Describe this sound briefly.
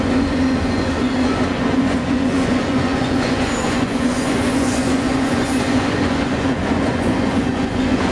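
Double-stack intermodal container train's well cars rolling past at close range: a steady rumble of steel wheels on rail, with a steady low hum running through it and scattered clicks of wheels over the rail joints.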